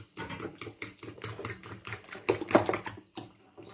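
Metal fork beating raw eggs in a ceramic bowl: quick clicks of the fork against the bowl, several a second, with a brief pause near the end.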